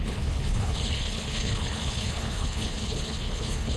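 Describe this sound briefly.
Fire hose spraying water onto smouldering ground and debris, a hiss over a steady low rumble, with a few knocks.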